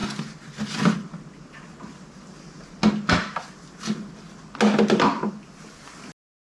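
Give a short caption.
Scattered clicks and knocks of a screwdriver and hands working on a motorcycle's plastic front fairing panel during reassembly, about seven in all with quiet gaps between.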